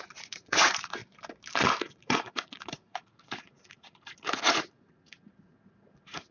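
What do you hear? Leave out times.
A trading-card pack wrapper being torn open and crinkled by hand, with cards shuffled and handled: irregular crackly tears and rustles.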